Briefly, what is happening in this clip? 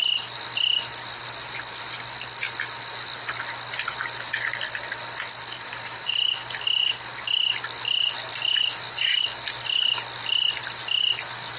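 Night insect chorus of crickets: a steady high trill throughout.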